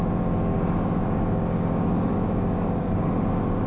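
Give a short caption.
Vehicle engine running steadily.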